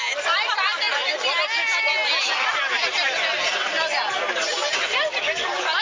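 Several people talking over one another at close range, a steady run of overlapping chatter and exclamations.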